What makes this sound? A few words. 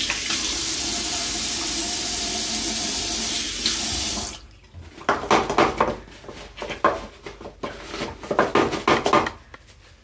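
sink tap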